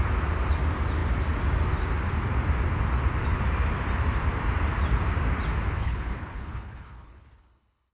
Åkirkebyvej, Rønne, Denmark - Frog and traffic
A frog singing next to busy road. A bicycle is passing next to the recorder.
Une grenouille chante près d’une route fréquentée. Un cycliste passe près de l’enregistreur